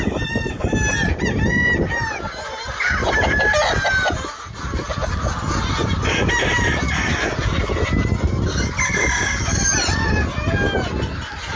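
Gamefowl roosters crowing and clucking in repeated calls throughout, over a steady low rumble.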